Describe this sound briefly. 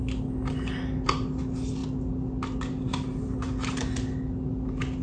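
A deck of oracle cards being shuffled by hand.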